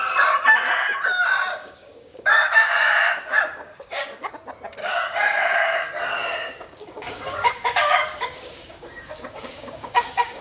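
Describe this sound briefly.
Roosters crowing again and again.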